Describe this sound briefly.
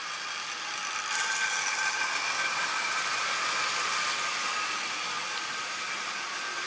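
Model railway trains running on the track: the steady whine of the locomotive motors over the rattle of wheels on the rails.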